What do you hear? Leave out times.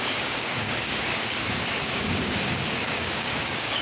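Steady rain falling on open water, an even hiss of countless drops hitting the surface.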